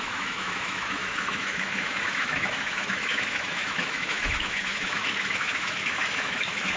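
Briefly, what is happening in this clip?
Swimming pool water features running: jets of water splashing steadily into the pool with a constant rushing, churning sound.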